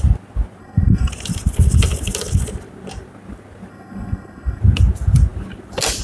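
Drawing instruments handled on a drawing board: irregular low bumps and a scraping rustle as the parallel rule is slid down the paper, then a sharp click near the end as a plastic set square is set down.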